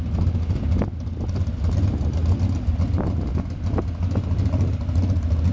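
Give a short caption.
A steady low engine drone.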